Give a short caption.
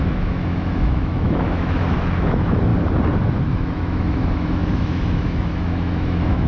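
Big Boy SuperLight 200cc motorcycle's single-cylinder engine running steadily at road speed, mixed with heavy wind noise on the microphone from riding.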